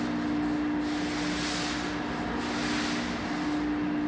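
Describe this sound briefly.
Machinery running in a tanker ship's pump room.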